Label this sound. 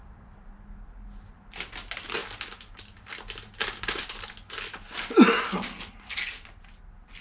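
plastic bag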